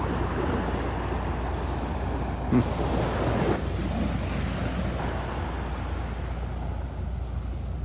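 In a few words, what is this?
surf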